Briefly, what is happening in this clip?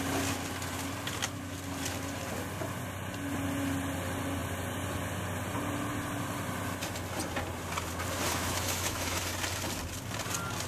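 Volvo excavator with a demolition grapple tearing into a wood-frame house: its diesel engine and hydraulics run steadily under cracking, splintering wood and falling debris.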